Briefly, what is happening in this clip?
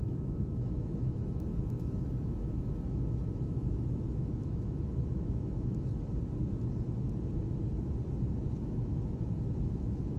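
Jet airliner cabin noise on final approach with flaps extended: a steady low rumble of engines and rushing air, with a faint steady whine above it, heard from inside the cabin.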